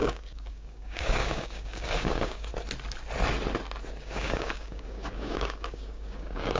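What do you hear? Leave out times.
Crushed ice chunks being bitten and chewed close to the microphone: a dense run of irregular crisp crunches and crackles, a few much louder than the rest.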